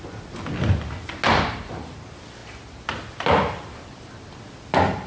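Three loud knocks on a stage, about a second and a half apart, the first two each just after a softer knock. Each rings on briefly in the hall.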